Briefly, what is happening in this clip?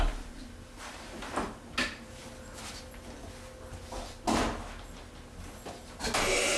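A door and bathroom fittings handled with a few knocks and clicks.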